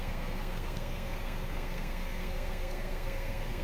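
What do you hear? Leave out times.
Scania P 420 truck's diesel engine idling steadily.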